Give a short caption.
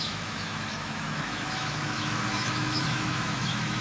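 Outdoor ambience of small birds chirping over a low steady hum.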